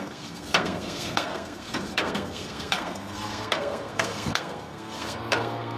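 Long metal spoon stirring in a stainless steel brew pot, clinking and knocking against the pot's sides in quick, irregular strikes about two or three a second, as liquid malt extract is stirred into the wort.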